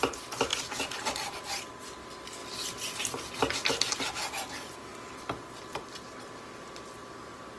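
A long kitchen knife sawing through a bacon-wrapped smoked pork loin: rasping back-and-forth strokes with sharp taps of the blade on a wooden cutting board, in two bouts, then a couple of single clicks.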